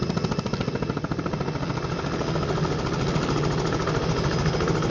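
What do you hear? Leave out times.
Robinson R44 helicopter hovering just above the ground: the fast, steady beat of its two-blade main rotor over the drone of its piston engine.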